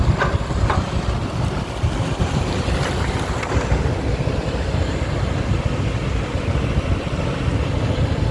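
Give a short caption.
Kobelco crawler excavator's diesel engine running steadily under load as it digs.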